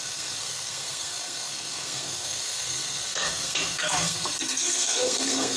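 Chana korma with fresh herbs sizzling in a pressure cooker pot as it is fried. About halfway through, a metal spoon starts stirring, with sharp clinks against the pot's sides and scraping through the mixture.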